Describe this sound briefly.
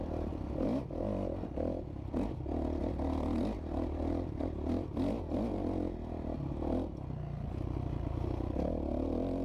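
2016 Kawasaki KX450F dirt bike's single-cylinder four-stroke engine under way, its pitch rising and falling over and over as the throttle opens and closes and the gears change. Short knocks and rattles from the bike running over the rough track are mixed in.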